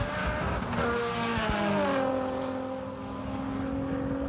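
Drag race car engines running hard at high revs, a steady engine note that drops in pitch about one and a half seconds in.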